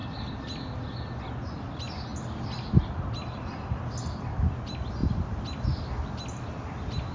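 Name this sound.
bird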